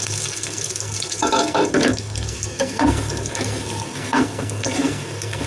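Makhana (fox nuts) poured into hot ghee in a nonstick kadhai and stirred with a spatula: a light frying sizzle under scraping strokes, with several sharp taps of the spatula against the pan.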